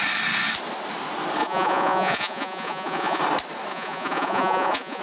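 Four shots from a Glock 17 9mm pistol, spaced about a second and a half apart, with the sound dropping off sharply just after each shot.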